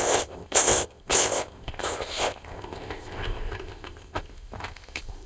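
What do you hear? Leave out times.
Close-miked eating of rice noodles in spicy soup: repeated slurps of noodles drawn in with chopsticks.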